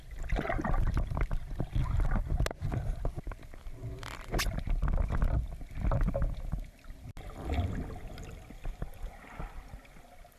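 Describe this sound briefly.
Underwater sound of a freediver spearfishing: low, muffled rumble and rushing of water over the camera housing while swimming, with a few sharp clicks.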